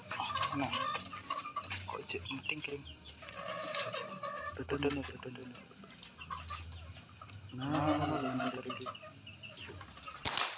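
Cricket chirping in a steady, fast-pulsing high trill, with a few low vocal sounds in between. Near the end comes a single sharp crack, the shot of a pigeon-hunting air rifle.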